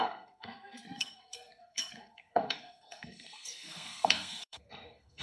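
Wooden rolling pin working a stuffed dough ball on a wooden board, with several sharp wood-on-wood knocks and a soft rolling rub between them.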